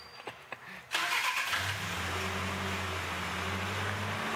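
The show truck's engine is started about a second in and then runs with a steady low drone.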